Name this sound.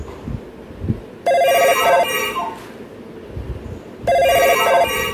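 telephone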